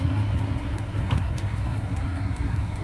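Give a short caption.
A wreck-race car's engine idling steadily.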